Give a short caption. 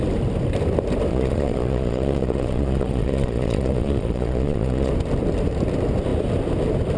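A car driving along a country road: steady, loud road and wind rumble.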